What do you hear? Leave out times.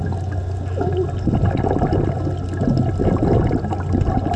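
Scuba diver breathing through a regulator underwater.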